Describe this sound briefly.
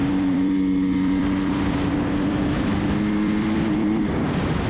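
Honda CRF250R's four-stroke single-cylinder engine running hard at road speed.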